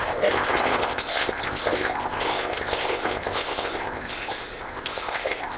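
Fast river current rippling and lapping close by, with many small splashes and clicks of water.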